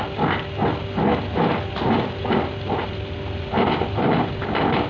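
Metal offset spatula spreading thick chocolate ganache over a cake, a wet smearing and scraping sound in repeated strokes, about two or three a second.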